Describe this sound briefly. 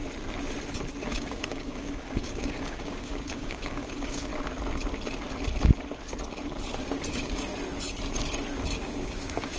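Mountain bike rolling fast down a dirt singletrack: tyres on dirt, the bike's frame and parts rattling and clicking over the bumps, with a steady hum underneath and wind on the microphone.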